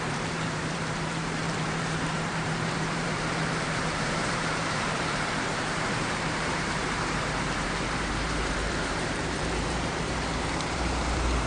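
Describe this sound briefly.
Heavy rain pouring down steadily on pavement and standing water.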